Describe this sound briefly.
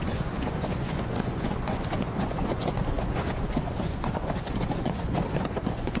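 A caravan of ridden camels walking, their footfalls making a dense, irregular run of soft knocks over a steady hiss.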